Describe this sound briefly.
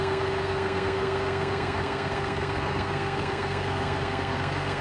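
Scania 124G 420 truck's straight-six diesel running with the hooklift's hydraulic pump whining steadily as the hook arm folds down to its stowed position.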